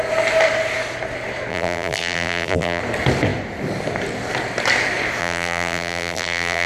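Ice hockey skates scraping and carving on the rink, with sticks and puck knocking sharply several times, loudest about two and a half seconds in.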